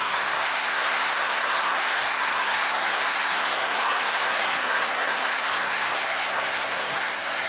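Large theatre audience applauding and laughing, a dense even clatter of clapping that slowly dies down toward the end.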